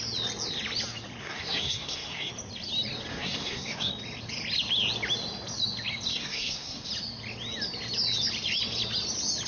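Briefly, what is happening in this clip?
A dense chorus of many birds chirping and calling at once, quick high-pitched notes and sweeping whistles overlapping without a break.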